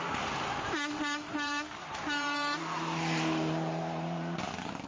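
Air horn blasting three short times and then once longer, followed by a lower, longer steady honk, over a rally car's engine running hard as it approaches and passes.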